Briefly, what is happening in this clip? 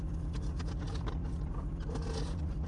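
Takeuchi TB216 mini excavator's three-cylinder diesel running under hydraulic load while the bucket digs and drops soil, with knocks and scrapes over the engine.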